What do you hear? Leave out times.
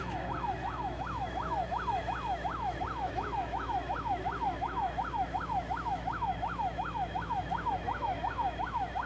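Fire truck siren on a fast yelp.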